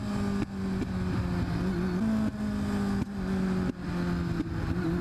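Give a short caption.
Kawasaki Z750's inline-four engine running through an aftermarket sport exhaust while riding at a steady cruise.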